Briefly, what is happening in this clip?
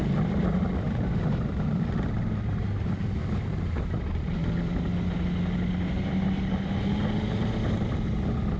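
Motorcycle engine running under way, its pitch rising and falling with throttle and gear changes, with wind and road noise on the microphone.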